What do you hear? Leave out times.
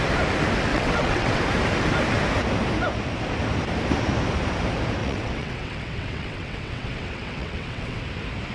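Steady rushing noise with no distinct events.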